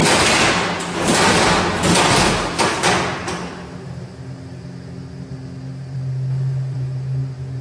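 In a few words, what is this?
banging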